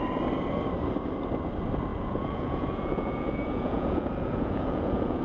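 Enertion Raptor electric skateboard running along pavement: the electric drive whines, rising slowly in pitch as the board gathers speed, over a steady rumble of wheels rolling on the path.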